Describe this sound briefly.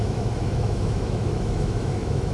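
Steady low rumble of idling vehicle engines.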